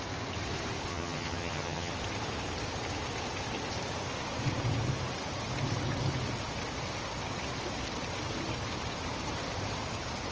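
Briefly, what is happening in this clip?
Heavy rain pouring steadily onto standing floodwater and hard surfaces.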